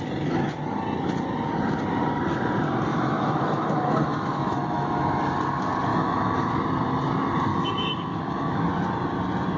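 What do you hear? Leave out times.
Road traffic: motor vehicles passing on the road, a steady wash of engine and road noise with engine notes rising and falling as they go by.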